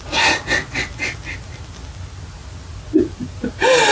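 A woman's soft, breathy chuckles: a few short puffs of breath that fade away, a quiet pause, then the start of a laugh near the end.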